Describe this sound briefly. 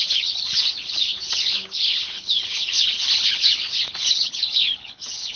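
Dense chorus of small birds chirping continuously.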